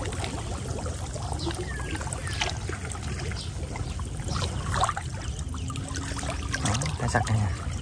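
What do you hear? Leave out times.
Water sloshing, splashing and trickling as a person wades through deep water, with scattered small splashes over a steady low rumble.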